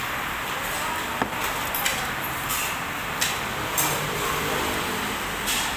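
Steady background rumble with a sharp knock about a second in, a drinking glass set down on the table, followed by a few light clinks of a metal spoon in a ceramic bowl of rice porridge.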